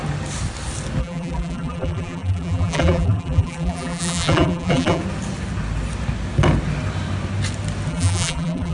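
Ripe bananas being peeled by hand: the skins tear and rustle, with several sharp snaps of stem and peel between about three and seven seconds in.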